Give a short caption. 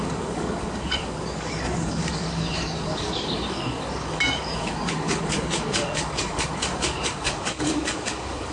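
Soft background hiss with faint bird chirps.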